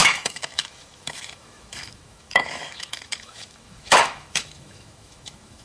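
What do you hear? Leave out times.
Hammer blows smashing a fire-melted Sony Ericsson mobile phone lying on a concrete paving brick.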